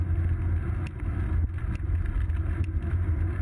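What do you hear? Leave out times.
Steady, loud wind and road rumble on a seat-post-mounted GoPro Hero 2 while riding a road bike, with frequent small ticks and knocks from the bike and road surface.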